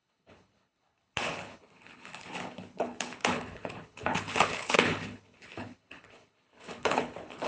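Scissors cutting and hands tearing through layers of brown packing tape and plastic wrap on a parcel, crackling and ripping on and off, starting about a second in.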